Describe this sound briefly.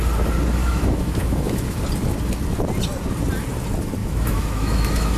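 Auto-rickshaw's small engine running as it drives through city streets, heard from inside the open cabin with road noise, its pitch rising as it picks up speed a couple of times. Short horn toots from the traffic sound now and then.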